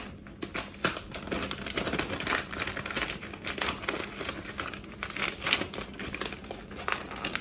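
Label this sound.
wrapping paper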